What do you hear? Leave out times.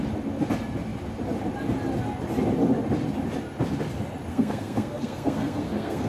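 Indian Railways passenger train running, heard from beside a coach: a continuous wheel-and-rail rumble with irregular clicks as the wheels cross rail joints.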